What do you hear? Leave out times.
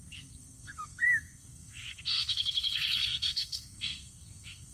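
Babblers calling.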